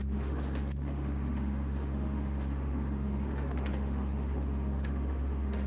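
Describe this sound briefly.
Excavator's diesel engine running steadily under load, heard from the cab.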